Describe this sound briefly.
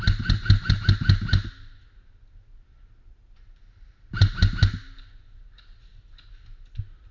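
Airsoft AEG rifle firing three short full-auto bursts, the electric gearbox cycling with a rapid clatter.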